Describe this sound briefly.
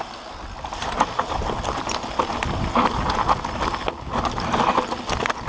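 Mountain bike riding down a rocky, loose-slate trail: tyres crunching and the bike rattling and clattering over stones, with wind rumble on the camera microphone.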